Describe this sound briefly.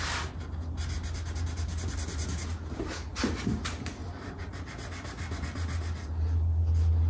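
Rubbing and scraping against an acoustic guitar's top around a freshly glued bridge, with small handling knocks: the squeezed-out glue is being wiped away.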